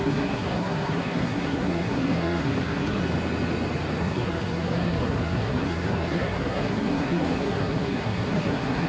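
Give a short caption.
Electric train sounds at a station platform.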